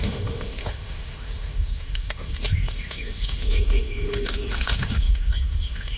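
Two low, steady, single-pitch animal calls: a short one shortly after the start and a longer one, about a second, near the middle. They sit over a constant low rumble with scattered faint clicks.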